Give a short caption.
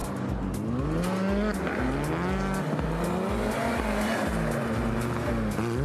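Rally car engine revving hard on an ice track. The pitch repeatedly climbs and drops as the driver works through the gears and lifts off the throttle.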